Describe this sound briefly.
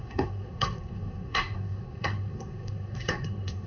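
A fork clicking and scraping against a glass baking dish while cutting a soft omelette into small pieces: irregular sharp taps, some much louder than others, over a low steady hum.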